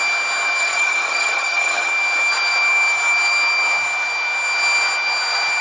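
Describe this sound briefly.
Small mains-powered electric air pump (an airbed inflator) running steadily, blowing a rush of air out of its nozzle with a constant high whine.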